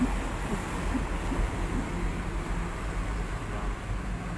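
A vehicle running, heard from inside its cab as a steady low rumble, with a continuous hiss of water from the flooded road over it.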